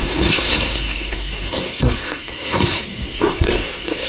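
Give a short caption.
Kitchen utensils and dishes clinking and knocking irregularly, with light scraping between the knocks, as mushrooms are handled and prepared.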